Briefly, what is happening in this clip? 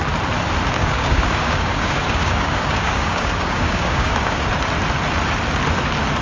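Steady rain falling on a puddle: an even hiss with a few faint single drop ticks.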